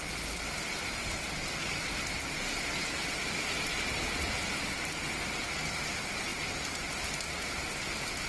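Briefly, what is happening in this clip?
Steady rain falling.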